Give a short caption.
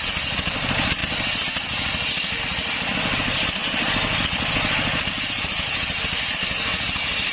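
Large table-mounted circular saw, belt-driven by a stationary diesel engine, ripping a log lengthwise: the engine runs steadily under the continuous hissing noise of the blade cutting wood.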